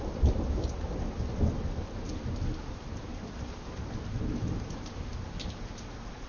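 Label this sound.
thunderstorm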